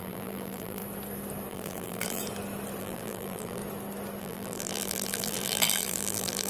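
Cooking oil poured into a hot aluminium pressure cooker pan, crackling and sizzling from about five seconds in as it hits the heated metal, over a steady low hum.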